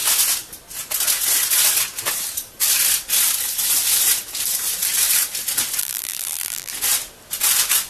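Aluminium foil crinkling and crackling as it is folded over and its edges crimped shut to seal a cooking packet, in runs broken by brief pauses and a short lull near the end.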